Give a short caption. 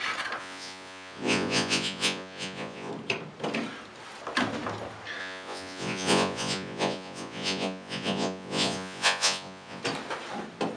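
Irregular clicks, taps and rattles of plastic shower-control parts being handled and pushed back onto an Aqualisa thermostatic mixer valve.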